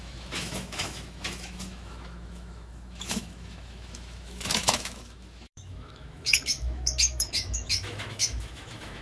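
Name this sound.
lovebird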